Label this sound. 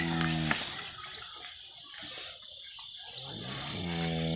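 cow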